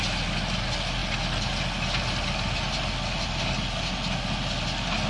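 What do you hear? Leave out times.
Tractor engine running steadily under load while it drives a small square hay baler working in a stubble field.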